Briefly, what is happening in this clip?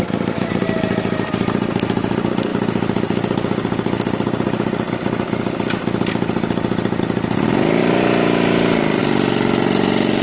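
1971 Honda CB175's parallel-twin engine idling steadily.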